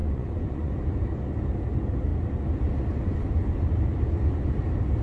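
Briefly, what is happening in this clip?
2021 DAF CF 480 lorry under way: a steady low rumble of engine and road noise.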